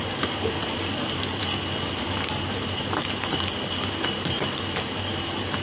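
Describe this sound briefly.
A hand beating and mixing thick urad dal batter in a bowl: soft, irregular wet squelches and pats over a steady background hiss.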